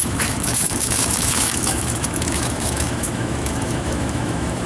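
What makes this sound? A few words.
coins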